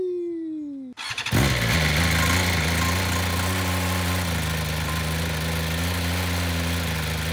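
2023 BMW M1000RR's inline-four, still on its stock exhaust and catalytic converter, cranks and catches about one and a half seconds in. It then settles into a steady idle. A falling tone is heard in the first second, before the start.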